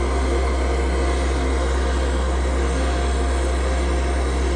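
Gas canister camping stove burning under a pot, a steady, even hiss.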